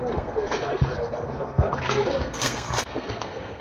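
A basketball thudding a few times at uneven intervals on an outdoor asphalt court, with faint indistinct voices underneath.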